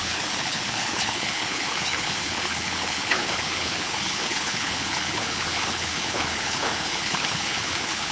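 Steady rushing of a waterfall, an even noise that holds at one level throughout.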